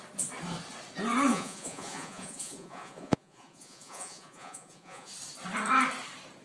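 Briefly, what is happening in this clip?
Dogs play-fighting.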